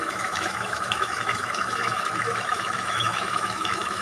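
Chicken curry simmering in an open pot at the boil: a steady bubbling hiss with small scattered pops.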